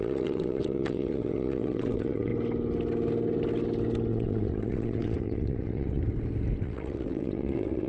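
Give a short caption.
Canoe paddling on calm water.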